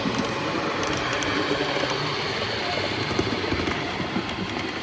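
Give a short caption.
Model train running on a layout: a DSB diesel locomotive model pulling red passenger coaches, heard over the steady background noise of a large hall.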